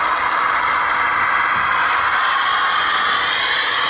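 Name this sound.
RC truck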